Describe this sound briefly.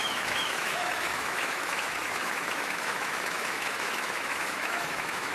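A crowd applauding at a steady, even level.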